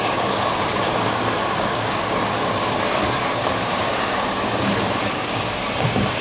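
Mutton and ground spices frying in a pot: a steady, even sizzling hiss.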